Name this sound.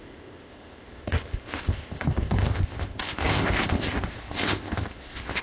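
knocks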